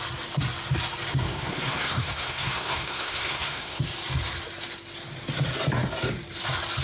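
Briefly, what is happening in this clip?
Apples being rubbed and washed by hand in a plastic bowl of salted water: water sloshing and splashing, with occasional knocks as the fruit bumps the bowl. A faint steady hum runs underneath.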